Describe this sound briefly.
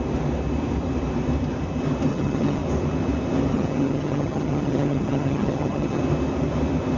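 Steady cabin noise of an Airbus A319 climbing after take-off: the deep, even rumble of the engines and airflow heard from a window seat over the wing, with a faint steady high whine over it.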